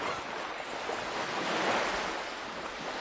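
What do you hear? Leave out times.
Ocean surf washing in and out.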